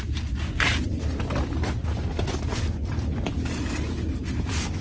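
Rustling and scratching of tent material being handled, short irregular scratchy sounds about twice a second, over a steady low hum.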